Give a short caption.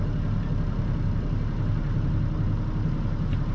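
A sailboat's inboard diesel engine running steadily at low revs, a deep even rumble, while the boat is manoeuvred slowly under power to dock.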